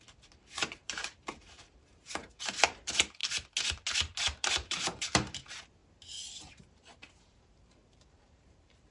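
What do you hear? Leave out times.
Tarot cards being shuffled by hand.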